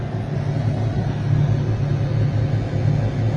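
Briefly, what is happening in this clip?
Kearney & Trecker Milwaukee 2D vertical rotary-head milling machine running under power.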